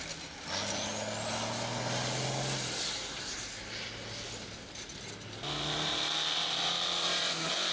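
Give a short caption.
Off-road competition 4x4 engines revving hard as they accelerate, their pitch climbing and dropping repeatedly through gear changes, with tyre and dirt noise over the top.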